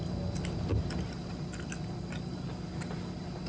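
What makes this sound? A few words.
keyboard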